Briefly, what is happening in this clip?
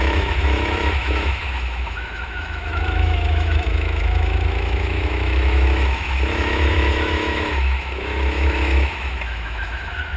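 A 9 hp go-kart engine heard from onboard, its pitch rising and falling over and over as the throttle opens and closes through the corners, over a heavy low rumble.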